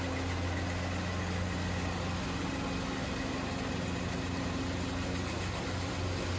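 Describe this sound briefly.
A steady low hum of a running machine, with an even hiss over it.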